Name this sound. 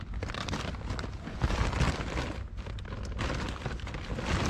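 plastic bag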